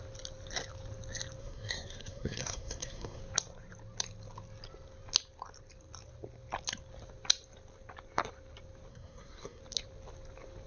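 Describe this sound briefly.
Eating crispy fried chicken and french fries: many sharp crunching bites over steady chewing.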